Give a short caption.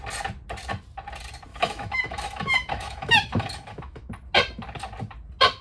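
Ratchet wrench clicking in rapid runs while the nuts on the electric scooter's rear hub-motor axle are tightened down.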